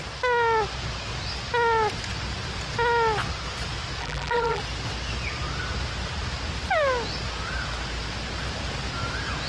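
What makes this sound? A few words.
animal call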